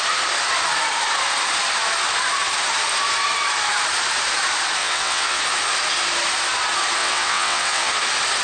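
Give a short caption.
Steady hiss of electric bumper cars running in an indoor ride hall, their poles sliding along the metal ceiling, with faint distant voices.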